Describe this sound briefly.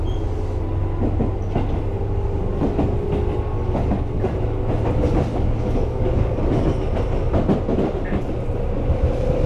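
Tobu 8000 series electric train running, its traction motor and gear whine rising slowly in pitch as the train gains speed, over a steady low rumble with scattered clicks from the wheels and rail joints.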